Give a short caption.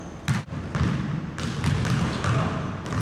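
Basketball dribbled on a hardwood gym floor, bouncing repeatedly, with a few short high squeaks.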